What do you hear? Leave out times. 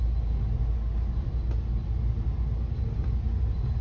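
Steady low engine and road rumble inside a moving public bus, with a few faint clicks.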